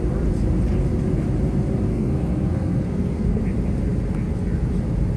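Airbus A320 cabin noise while taxiing: a steady low rumble from the jet engines at low taxi power and the rolling aircraft, heard from a window seat inside the cabin.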